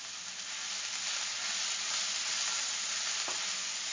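Thinly sliced onions sizzling in hot coconut oil in a kadai while being stirred with a spatula; the sizzle grows louder about a second in.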